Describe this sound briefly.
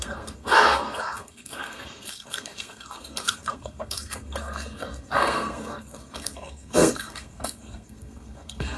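Close-miked wet chewing and slurping of spicy instant fire noodles, with several louder slurps spread through.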